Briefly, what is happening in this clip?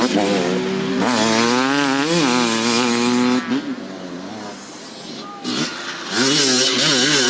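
Enduro motorcycle engines revving hard as riders pass one after another, the pitch rising and falling with the throttle and gear changes.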